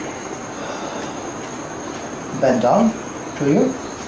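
Steady high-pitched chirring of insects. A man's voice comes in briefly twice in the second half, louder than the insects.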